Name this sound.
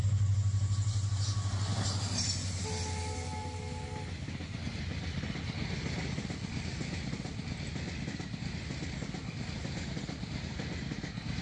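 train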